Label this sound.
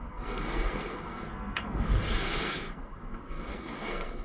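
breathing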